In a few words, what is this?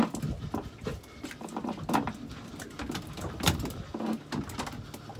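fish handling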